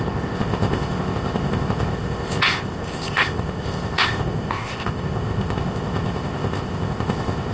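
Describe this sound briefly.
Kitchen knife cutting tomatoes into wedges on a wooden cutting board: irregular sharp knocks of the blade meeting the board, mixed with clinks of ceramic as the wedges go onto a plate, a few of them much louder. A faint steady hum runs underneath.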